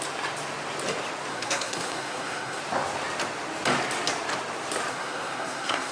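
Side serving hatch of a kitchen-car truck being unlatched and swung up open: small latch clicks and rattles, with one sharp knock of the hatch about halfway through.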